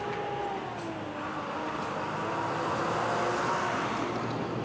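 City bus passing close by, its engine hum and road noise swelling to loudest about three to four seconds in.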